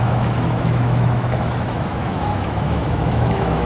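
Street traffic: a car engine running with a steady low hum over road noise, the hum easing off about halfway through.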